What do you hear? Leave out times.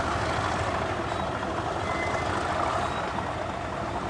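Diesel locomotive engine running with a steady low rumble.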